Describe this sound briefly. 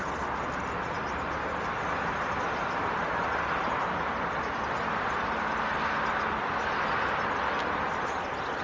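A feeding flock of European goldfinches twittering, many quick, thin, high calls over a steady rushing hiss.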